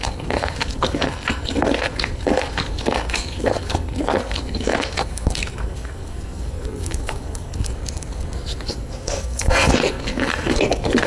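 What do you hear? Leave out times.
Close-miked mouth eating sounds from chewing baby octopus in spicy red sauce: a continuous run of short sticky clicks and smacks.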